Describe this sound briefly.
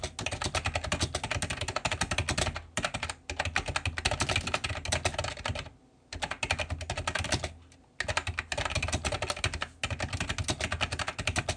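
Fast typing on an iMAGiC GKEYBOARD II ECHO plunger-switch keyboard: a dense, continuous run of keystroke clacks, broken by a few brief pauses.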